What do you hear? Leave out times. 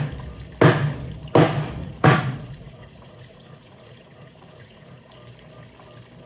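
Electrolux LAC09 top-load washing machine with water running and sloshing in its tub, broken by a string of sharp, irregular knocks, some in quick runs of three or four.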